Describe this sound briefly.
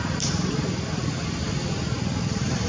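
Steady outdoor background noise, a low rumble throughout.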